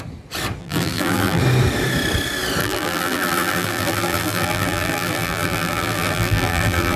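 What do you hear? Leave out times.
Power drill driving a self-drilling screw into metal roofing sheet.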